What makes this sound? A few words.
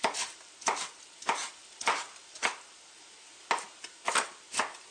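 knife chopping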